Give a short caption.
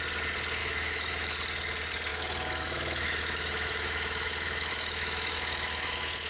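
Scroll saw running steadily as its blade cuts a small part out of quarter-inch plywood, with a constant motor hum under the sawing.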